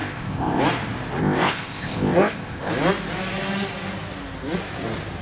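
Racing dirt bike engines revving hard, their pitch rising in repeated sweeps and falling back as the riders throttle up, shift and ease off over the jumps.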